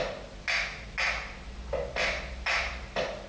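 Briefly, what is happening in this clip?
Recorded zamba percussion rhythm.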